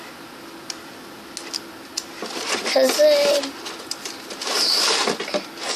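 Handling noise of tape and foil-covered cardboard: a few light clicks, then a rustling, tearing noise near the end. A brief voice sound comes about two and a half seconds in.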